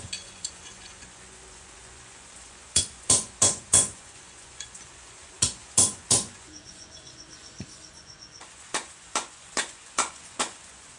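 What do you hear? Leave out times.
A hammer striking a steel socket and punch to drive out parts of an old electric groove cutter. The blows are sharp and metallic and come in quick groups of two to four.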